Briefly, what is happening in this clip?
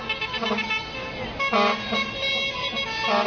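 Lorry telolet air horns sounding a tune.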